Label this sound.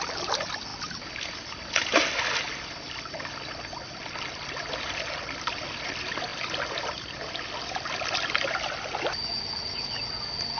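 water splashing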